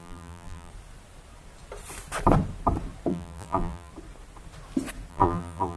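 A moving chairlift ride clattering: irregular knocks and clunks from the chair and its haul-rope gear, the two heaviest thumps about two and five seconds in.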